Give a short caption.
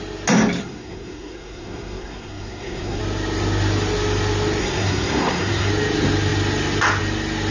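Steady hum of running machine-shop machinery.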